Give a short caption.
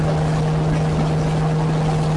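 Johnson 9.5 hp two-cylinder two-stroke outboard running steadily at high speed with the jon boat planed out, over a steady rush of water.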